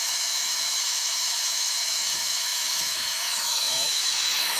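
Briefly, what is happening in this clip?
Brazing torch flame hissing steadily against a copper refrigerant line joint at an HVAC condenser's compressor, with a thin high whistle running through the hiss.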